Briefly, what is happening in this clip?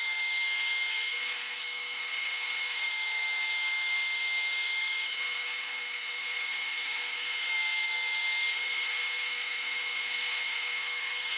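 Small bench belt sander running with a steady high whine while the steel blade of a cleaver is ground against the belt.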